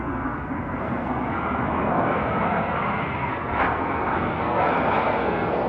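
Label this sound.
jet airliner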